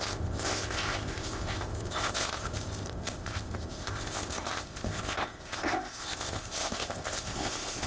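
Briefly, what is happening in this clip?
Small scissors snipping along a padded paper mailer in irregular cuts, with the envelope crinkling as it is handled and pulled open.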